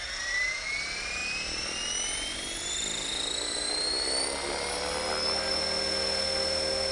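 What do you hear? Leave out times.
Blade 330S electric RC helicopter spooling up its motor and rotors.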